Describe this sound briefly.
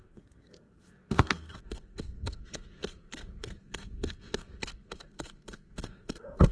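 Sharpened wooden sticks stabbing into dry, stony soil to dig a hole.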